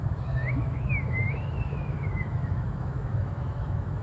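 A bird's warbling whistled call, gliding up and down in pitch, begins about half a second in and lasts about two seconds, over a steady low hum.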